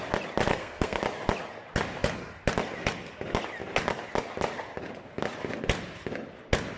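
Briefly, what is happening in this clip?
Consumer firework battery (cake) firing shot after shot.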